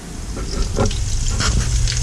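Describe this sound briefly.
Flour-dredged steak strips frying in hot oil in an electric deep skillet.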